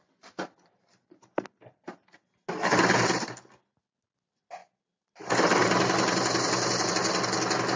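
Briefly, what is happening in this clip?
Small electric sewing machine stitching through layered sari cloth.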